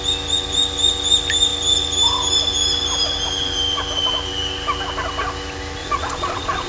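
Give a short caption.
Night-time animal calls.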